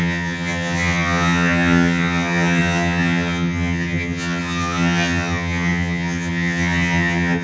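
Motorcycle engine working hard up a steep, rough dirt climb. It pulls harder for about two seconds and again briefly a little later.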